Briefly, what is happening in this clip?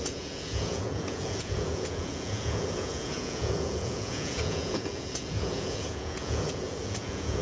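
Steady, loud press-shop machinery noise: heavy industrial presses and their drives running, with scattered metallic clanks and knocks throughout.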